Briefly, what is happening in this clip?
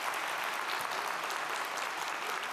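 Audience applauding steadily.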